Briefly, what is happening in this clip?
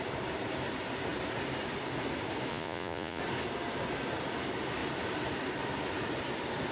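Locomotive horn of a passing freight train: two long blasts.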